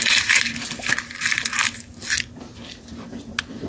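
Candy wrapper crinkling and rustling loudly close to the microphone for about two and a half seconds, then a single sharp tick near the end.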